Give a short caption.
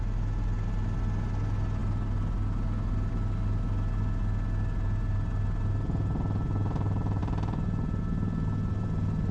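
Helicopter cabin noise in flight.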